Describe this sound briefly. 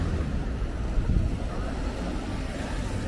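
Street traffic: a car driving past close by, over a steady low rumble of city traffic noise.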